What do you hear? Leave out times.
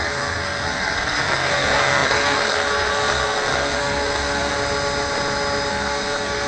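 Electric 450-size RC helicopter in flight.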